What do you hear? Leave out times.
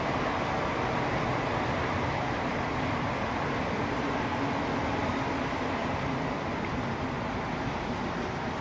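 Montréal Metro Azur (MPM-10) rubber-tyred train running steadily at speed, heard from inside the passenger car.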